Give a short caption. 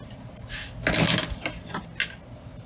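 Small hard craft tools being set down and moved on a cutting mat.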